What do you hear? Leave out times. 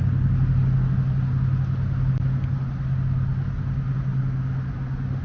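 Low, steady engine rumble from a motor vehicle or boat some way off.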